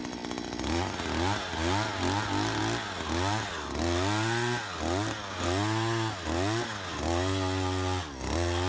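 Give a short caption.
Oshima 2P earth auger's 49.9 cc single-cylinder two-stroke engine boring holes in soil: it idles.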